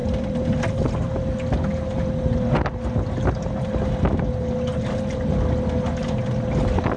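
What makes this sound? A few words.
engine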